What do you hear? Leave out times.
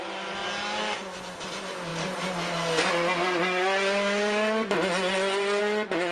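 Rally car engine accelerating hard through the gears, its pitch climbing and falling back at each of about four upshifts, with a sharp crack at two of the shifts.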